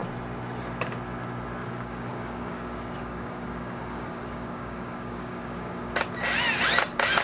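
Cordless drill running steadily, its bit boring into a thin acrylic plate. About five and a half seconds in it turns much louder and harsher, with a wavering high squeal as the bit cuts into the acrylic.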